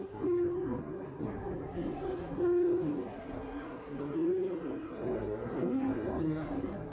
Schwäbisch Gmünd, Deutschland - Central Hall of Gmuend Tech University at noon
Central of Gmuend Tech University at noon, promotional event for first semester party
Schwäbisch Gmünd, Germany, 12 May 2014